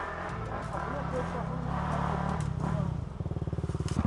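Off-road motorcycle engines running, their pitch wavering up and down with the throttle; a little past three seconds in, a low, evenly pulsing throb takes over as a bike pulls away at low revs.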